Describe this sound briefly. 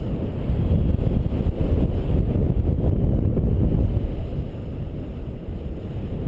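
Airflow rushing over the microphone during a paraglider flight.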